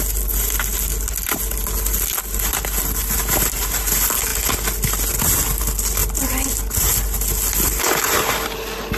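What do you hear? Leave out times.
Plastic bubble wrap being cut with scissors and pulled off a glass candle jar, making irregular crinkles and crackles.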